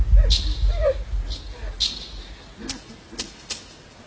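A faint voice in the first second, then a run of sharp, irregularly spaced clicks or taps over a low rumble that fades away early.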